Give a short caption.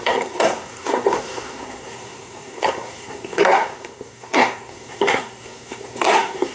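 Hard plastic knocks and clicks from a drip coffee maker's housing being handled and fitted back together, a handful of sharp, irregularly spaced knocks.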